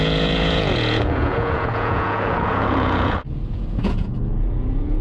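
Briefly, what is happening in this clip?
Porsche Cayenne Turbo's 4.0 twin-turbo engine through a custom exhaust in its quiet mode, valves closed.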